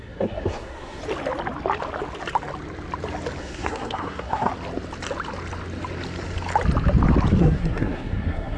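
Kayak paddle strokes: water splashing and dripping off the blades in short, irregular splashes. About six and a half seconds in there is a louder low rumble lasting about a second.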